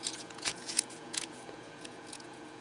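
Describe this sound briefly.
Scissors snipping through a shiny trading-card booster pack wrapper, with the wrapper crinkling as it is handled.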